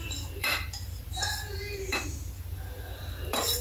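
Grated coconut being scraped from a ceramic bowl into a stainless steel mixer-grinder jar, with two sharp clinks of the bowl on the jar about three seconds apart and faint scraping between. A low steady hum lies under it.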